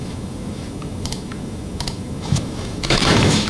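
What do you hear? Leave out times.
A few faint, scattered computer-keyboard key clicks.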